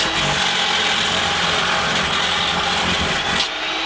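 Steady, even noise of an electric jackhammer running in the nearby excavation, with a short sharp noise about three and a half seconds in.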